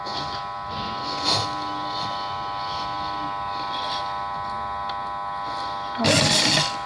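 Electric sewing machine motor humming steadily while fabric is fed under the needle. A loud burst of noise about half a second long comes near the end.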